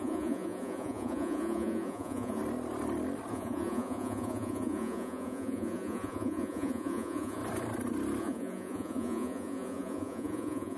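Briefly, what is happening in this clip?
Motorcycle engine running steadily on a trail ride, its revs rising and falling.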